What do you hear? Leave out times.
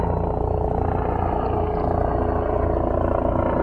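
Boat motor running steadily under way, its pitch drifting slowly up and down.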